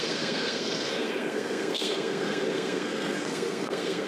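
Steady drone of the electric blower fans that keep inflatable Christmas decorations up, with a faint hum in it. A short hiss comes about two seconds in, and a single click near the end.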